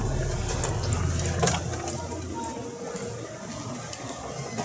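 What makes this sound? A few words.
rumble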